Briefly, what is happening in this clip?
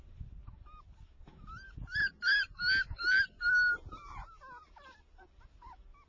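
Shiba Inu puppies yipping and whining in high-pitched, rapid strings of short cries during play.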